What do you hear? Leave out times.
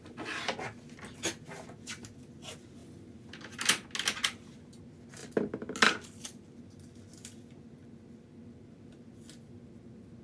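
Metal tools and parts clinking and clattering as they are handled, in three short bunches, some strikes ringing briefly, over a steady low hum.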